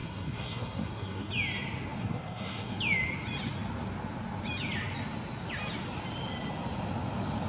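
Young long-tailed macaques squealing during rough play: several high calls that slide sharply downward in pitch, the loudest about one and a half and three seconds in, over a steady low background noise.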